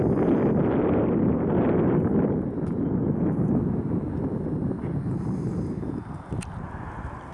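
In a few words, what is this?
wind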